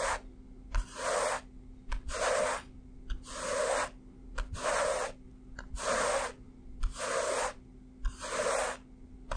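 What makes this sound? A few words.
book cover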